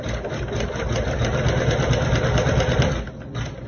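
Janome computerized embroidery machine stitching, its needle going up and down in a rapid, even rhythm; the sound drops in level about three seconds in.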